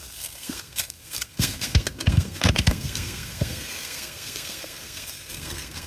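Footsteps crunching through dry fallen leaves, with a burst of heavy steps about two seconds in, then a softer rustle of leaves.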